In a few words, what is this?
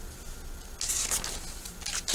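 paper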